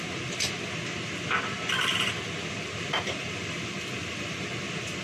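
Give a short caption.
Pots, dishes and utensils clinking and knocking together as they are handled and washed.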